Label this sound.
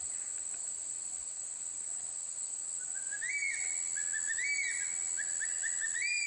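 hawk-eagle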